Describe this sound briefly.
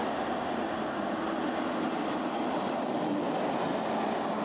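A single locomotive running through a station, its rumble building as it draws near and staying loud as it passes the platform.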